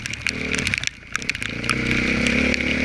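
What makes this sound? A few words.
dirt bike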